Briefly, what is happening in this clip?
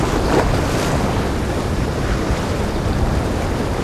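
Ocean surf washing in steadily, with wind buffeting the microphone in gusts.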